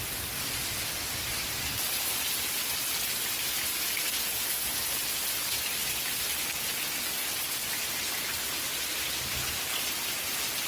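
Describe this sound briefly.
Heavy rain pouring steadily onto waterlogged ground and puddles.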